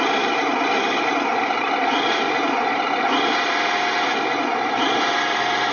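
HG P408 RC Humvee's onboard sound module playing its simulated engine sound loudly through the small speaker as the throttle is held, running steadily near top speed.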